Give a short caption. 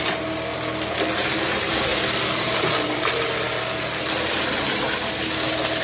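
Stick vacuum cleaner running steadily while vacuuming a carpet strewn with small debris, with frequent irregular clicks and rattles as hard bits are sucked up.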